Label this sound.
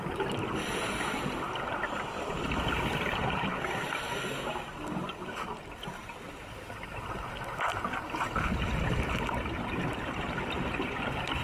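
scuba bubbles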